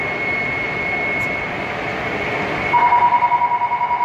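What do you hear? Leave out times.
Oxy-acetylene brazing torch flame hissing steadily on a copper pipe joint.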